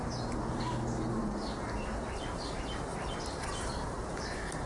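Small birds chirping in short, repeated calls over a steady background hiss, with a single light click near the end.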